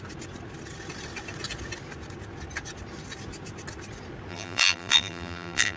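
Fingertip rubbing ground flaxseed, garden cress seed and sidr leaf powder through the mesh of a small plastic sieve. It is a faint scratching for most of the time, with a few louder scratching strokes near the end.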